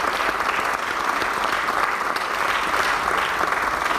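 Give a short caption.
Audience of about a hundred people clapping, a dense, steady applause that neither swells nor fades.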